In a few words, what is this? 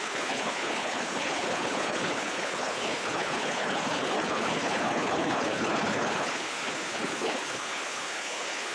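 river rapids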